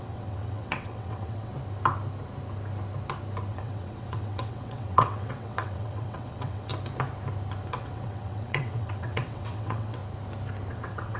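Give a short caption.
Small clicks and taps of an oil bottle and a seasoning container being handled over a ceramic baking dish.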